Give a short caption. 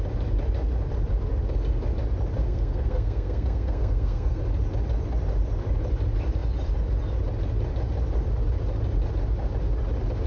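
Coal train on the Cumberland Mine Railroad rolling past, a loud, steady low rumble of wheels on rail.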